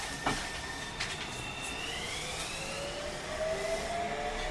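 Tobu 30000 series electric train heard from inside the car, accelerating: from about two seconds in, the inverter and traction motors whine in several tones that rise steadily together over the running rumble. Two sharp clicks come in the first second and a half.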